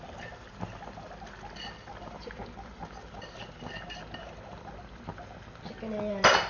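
Marinated chicken pieces dropped by hand into a pan of onion gravy: soft wet sounds with light clicks. Near the end a brief voice is followed by a sharp clatter, the loudest sound.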